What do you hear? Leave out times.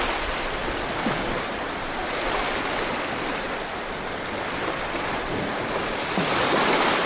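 Small waves washing up on a sandy beach.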